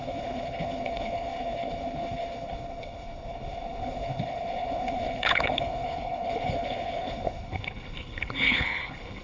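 Steady hum of a boat's engine heard underwater through a camera's waterproof housing, with one sharp knock about halfway through. The hum stops, and water splashes as the camera breaks the surface near the end.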